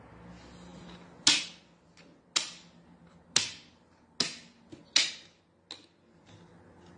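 Plastic checker (dama) pieces set down sharply on a wooden board as moves are played: about five crisp clacks roughly a second apart, with a couple of lighter taps in between.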